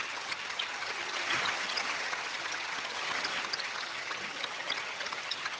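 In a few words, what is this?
applause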